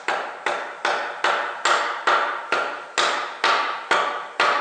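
Steel hand hammer striking the cylinder liners and cast-iron block of a Belarus 820 tractor engine in fast, even blows, about two and a half a second, each with a short metallic ring. The liners are being tapped down to seat them in the block.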